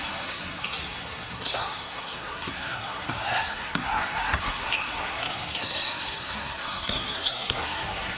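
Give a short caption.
Basketball game in a large echoing gymnasium: a ball bouncing on the wooden court, with players' and spectators' voices throughout.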